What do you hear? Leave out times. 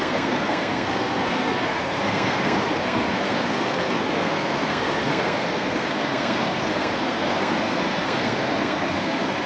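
Fast river water rushing over rock ledges in whitewater rapids, a steady, even rush with no pauses.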